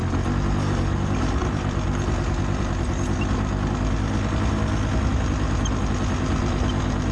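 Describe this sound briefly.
Polaris 6x6 ATV engine running steadily under way while carrying a load of firewood, heard up close from a mount on the machine, its pitch shifting slightly now and then.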